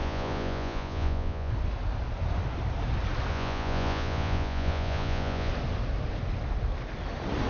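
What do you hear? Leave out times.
Ocean surf washing onto a sandy beach.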